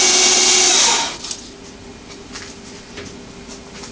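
Small CNC lathe's spindle running with a steady hiss and whine, then winding down and stopping about a second in. A quieter steady hum and a few faint ticks remain after it stops.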